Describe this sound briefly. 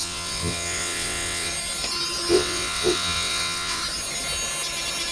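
Blackheart JD700 electric nail drill (e-file) running at high speed with a sanding band bit, giving a steady high whine as it grinds builder gel off a fingernail.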